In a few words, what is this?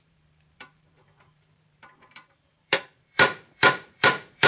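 hammer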